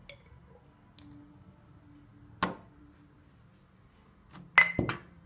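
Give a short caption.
A handful of sharp clinks and knocks of hard objects set down and moved on a tabletop: a ceramic pen pot and a glass dropper bottle.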